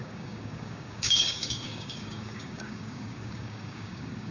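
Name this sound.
clink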